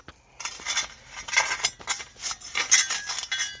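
A steel muffler and exhaust pipe scraping and jabbing into rocky, gravelly dirt, used as a makeshift shovel to dig a hole. The scrapes and knocks are irregular, with metallic clinks against stones and a faint ring from the metal near the end.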